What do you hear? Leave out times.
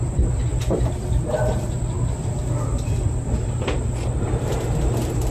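Crickets chirring in a steady high trill, with faint voices and a few soft clicks and rustles as feathers are plucked from a freshly killed chicken.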